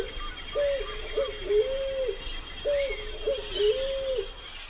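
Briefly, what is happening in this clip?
A dove cooing.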